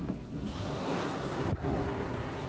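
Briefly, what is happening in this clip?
Aerial fireworks shells bursting in the distance: a string of sharp bangs at irregular intervals, over a continuous rushing noise.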